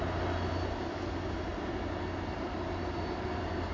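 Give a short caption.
Dockside grab-bucket unloading crane's machinery running with a steady mechanical drone and a low hum while it works the clamshell bucket.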